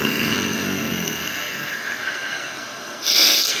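A man's long, rough, snore-like exhalation that fades over about three seconds, followed near the end by a sharp, loud intake of breath.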